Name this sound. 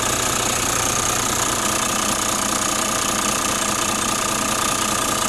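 diesel engine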